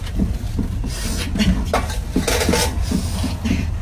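Light clinks, knocks and rustles of small hard objects being handled, with one sharper click about two seconds in, over a steady low hum.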